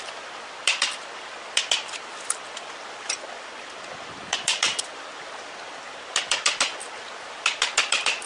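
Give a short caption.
Wooden mallet striking a chisel as it cuts into the trunk of a standing tree, in quick runs of two to five sharp taps with short pauses between.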